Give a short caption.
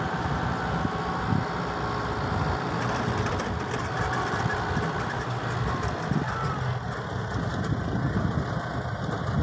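Diesel farm tractor engine running steadily as it works a field, with voices in the background.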